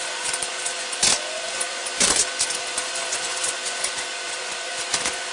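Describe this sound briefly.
Scattered clicks, clinks and knocks of parts being handled as a Volkswagen CC front strut is assembled on a strut spring compressor: the top mount and spring being seated on the shock.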